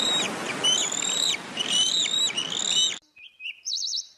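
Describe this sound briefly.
A run of short animal sounds.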